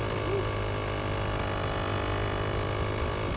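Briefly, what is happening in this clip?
Motorbike engine running steadily as the bike is ridden, its pitch holding fairly even.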